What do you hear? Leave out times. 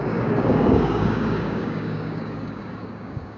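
Street traffic.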